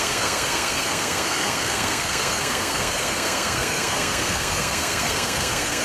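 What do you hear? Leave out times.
Waterfall.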